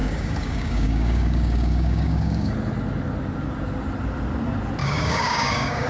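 Engine of a 1959 Ford convertible running as the car pulls away and drives off, a deep steady rumble that grows louder about a second in. About five seconds in the sound cuts abruptly to a brighter, hissier outdoor background.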